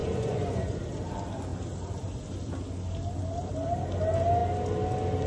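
Weber SmokeFire pellet grill's fan running steadily in its shutdown cycle, with an even hiss over it. A whine rises in pitch about two and a half to three and a half seconds in, and a single metal clank comes near the end.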